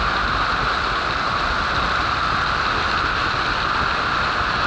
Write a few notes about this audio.
kleiner stadtteich mit enten und wasserfontäne im wind, morgens, soundmap nrw - social ambiences/ in & outdoor nearfield recordings